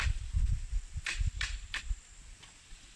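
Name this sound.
bamboo strips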